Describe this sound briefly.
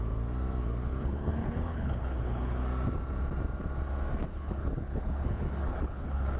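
BMW R1200GS Adventure's boxer-twin engine running steadily at cruising speed, with wind rushing over the helmet camera's microphone.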